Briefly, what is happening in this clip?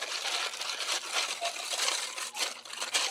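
Clear plastic packaging crinkling and rustling as it is handled and opened, with many small crackles.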